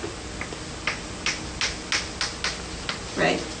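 A quick run of about six sharp taps, roughly three a second, lasting a second and a half.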